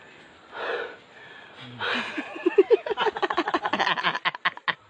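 A hiker out of breath from a steep uphill climb: a heavy exhale, then a fast run of short, breathless bursts of laughter.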